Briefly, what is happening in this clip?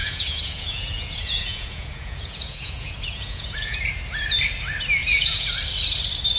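Spring songbird chorus: many birds singing and calling at once in a dense, overlapping run of chirps and short trills, over a steady low rumble.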